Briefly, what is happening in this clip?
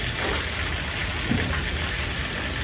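Water poured in a steady thin stream from a brass lota, splattering on the ground below with an even, rain-like patter: an arghya water offering to the moon.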